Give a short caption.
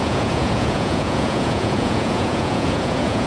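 Rushing water of a rocky stream's rapids.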